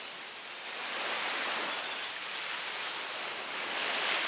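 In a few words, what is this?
waves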